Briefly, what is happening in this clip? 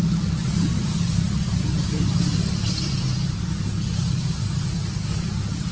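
Steady low motor hum, like an engine running close by, with no change in pitch.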